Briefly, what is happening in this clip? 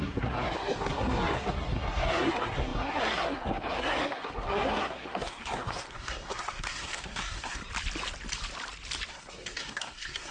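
A hooked snakehead (murrel) thrashing and being dragged through shallow, weedy water, splashing hard.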